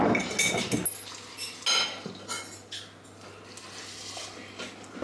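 Dry oats rushing out of a glass storage jar into a ceramic bowl, then the jar's glass lid being closed with a couple of sharp, ringing clinks. After that, milk is poured quietly over the oats from a plastic bottle.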